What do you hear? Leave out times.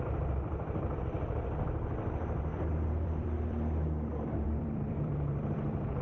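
A motor vehicle running continuously. Its low engine hum shifts in pitch now and then over a steady noise of road and air.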